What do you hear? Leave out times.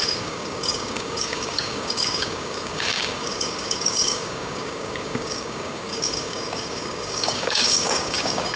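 A kitten batting a small hanging toy on a string, making light jingling and rattling clicks in spells, with knocks of the toy and paws against a wooden chair leg and floor. Several sharper knocks.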